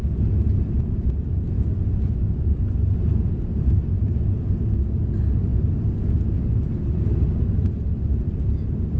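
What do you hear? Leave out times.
Steady low rumble of an Airbus A340-300 climbing out after takeoff, heard inside the passenger cabin: its four CFM56-5C engines and the rushing airflow over the airframe.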